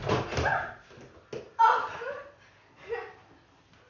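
Small basketballs knocking against a Pop-A-Shot arcade game's backboard and rim several times, mixed with children's shouts and laughter.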